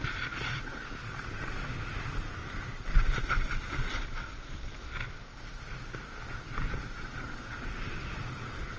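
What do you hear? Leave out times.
Snowboard sliding and carving over firm, chopped-up snow: the base and edges scrape and hiss, swelling and easing unevenly over bumps, with wind buffeting the microphone.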